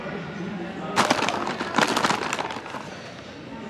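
Plastic snack bag crinkling as it is handled, a dense burst of crackles starting about a second in and lasting under two seconds, over a low murmur of the departure gate's ambience.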